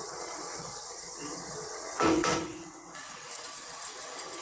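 Grated carrots cooking in milk in a kadai with a faint, steady sizzle. About two seconds in come two sharp knocks of a wooden spatula against the pan, then a run of light clicks.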